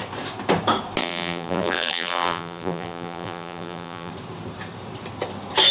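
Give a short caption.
Thin-walled 3D-printed PLA wing sections, joined with CA glue, being snapped and broken apart by hand in a destructive test.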